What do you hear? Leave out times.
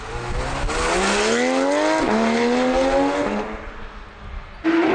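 Porsche 991 GT3's naturally aspirated flat-six accelerating hard: a low rumble.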